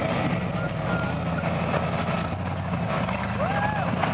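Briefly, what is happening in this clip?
Rock crawler buggy's engine working hard up a loose rock climb, its pitch rising and falling as the throttle is blipped.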